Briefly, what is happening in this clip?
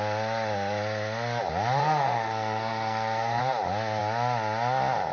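Large two-stroke chainsaw cutting into a tree trunk, its engine note repeatedly sagging and rising as the chain works under load.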